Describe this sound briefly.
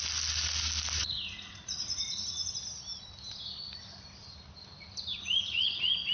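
Cast iron skillet of red beans, sausage, onions and garlic sizzling hard over a campfire.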